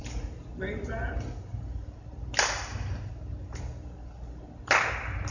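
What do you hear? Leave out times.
Line dancers on a hard hall floor: a few sharp smacks.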